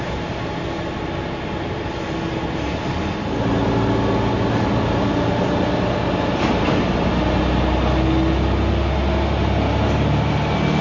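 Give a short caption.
Diesel railcar (JR West KiHa 120) under way, heard from inside the cabin: the engine runs with steady wheel-on-rail rumble.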